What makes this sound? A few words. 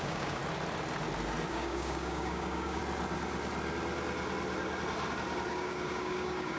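diesel railcar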